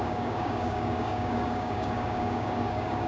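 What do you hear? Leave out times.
Diesel railcar engine idling, heard from inside the car: a steady low rumble with a constant whine over it.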